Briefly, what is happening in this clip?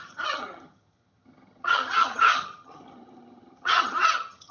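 Dogs play-fighting.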